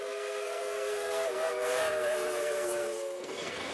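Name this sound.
steam whistle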